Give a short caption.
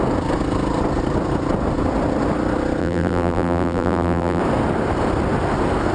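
Dirt bike engine running steadily as the bike rides along a dirt track, its pitch shifting slightly with the throttle, under heavy wind noise on the helmet-mounted microphone.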